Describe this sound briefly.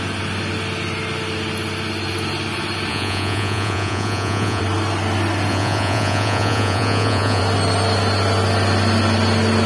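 Heavy diesel truck engine pulling in low gear, growing louder as the truck approaches and passes. Later, another engine's revs rise in pitch a few times.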